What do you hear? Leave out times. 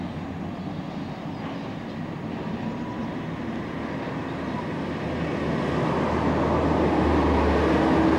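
Electric light-rail car running toward and past the listener, its rumble and a steady motor hum growing steadily louder.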